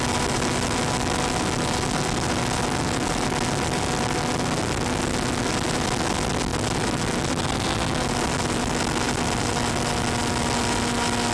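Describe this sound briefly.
Electric motor and propeller of an FPV model aircraft running steadily over a constant hiss.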